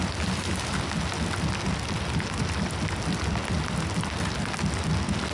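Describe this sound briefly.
Steady rain falling.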